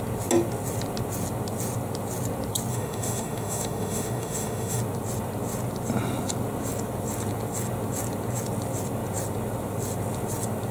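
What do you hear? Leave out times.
Thumb rubbing leftover adhesive off an iPhone 7 LCD's polarizer film: a steady run of faint, quick scratchy strokes.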